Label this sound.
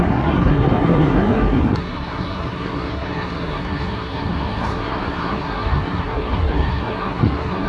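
jet engine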